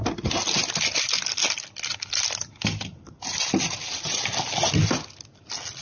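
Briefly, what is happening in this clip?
Hands handling the plastic monitor, sun visor and cable of a fish camera kit in its fabric case: irregular bursts of rustling, scraping and clicking, with a few quiet gaps.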